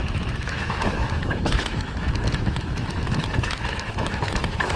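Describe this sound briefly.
Kona Satori mountain bike rolling down a dirt trail: tyre noise and wind buffeting on the camera's microphone make a steady rumble, with frequent clicks and knocks as the bike rattles over bumps.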